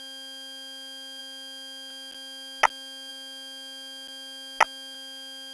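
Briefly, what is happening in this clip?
Three short, sharp computer mouse clicks over near silence with a faint steady electrical hum.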